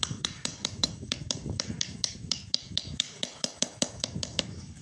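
Rapid light tapping of a metal bolt on a pattern bedded in casting sand, about six sharp taps a second: rapping the pattern loose so it can be drawn out of the sand mould.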